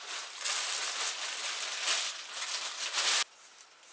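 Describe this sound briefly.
Plastic packing wrap crinkling and rustling as it is pulled off metal bed-frame pieces.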